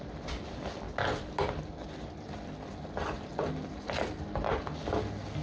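Wooden spatula stirring tteokbokki in a shallow pan: about half a dozen soft taps and scrapes against the pan, starting about a second in.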